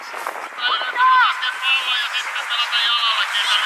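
Several children's high-pitched voices shouting and calling out, overlapping one another.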